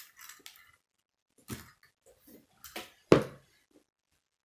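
Plastic K'nex pieces clicking and knocking as they are handled and snapped together, with light rustling at first and a few separate knocks, the loudest a little over three seconds in.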